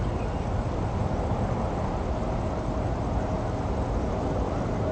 三湖村, Xihu Township - Near the high speed railway
Near the high speed railway, There is a sound from the highway, Police car sound, Dog sounds, High-speed railway train passing through, Bird call, Zoom H2n MS+XY
Xihu Township, 119縣道, 19 September 2017